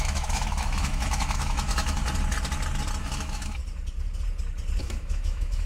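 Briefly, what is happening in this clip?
Merlin 632 cubic-inch big-block V8 idling steadily after start-up, a deep low rumble.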